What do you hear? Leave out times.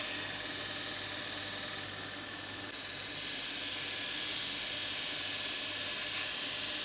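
Belt grinder running, its abrasive belt sanding the wooden scales of a knife handle: a steady motor hum under a hiss that swells and eases as the handle is pressed to the belt.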